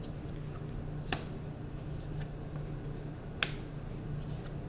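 Tarot cards being laid down from the deck onto a wooden table: two sharp snaps about two seconds apart, the second the louder, over a faint steady low hum.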